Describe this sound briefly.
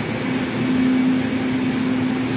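Chu-Kuang express passenger train standing at the platform, giving a steady hum with a constant low drone.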